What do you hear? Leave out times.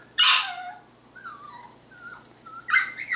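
Sheltie/Aussie mix puppy whimpering and yipping in short cries that slide in pitch.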